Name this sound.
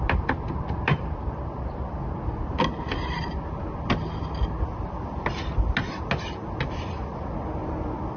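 knife chopping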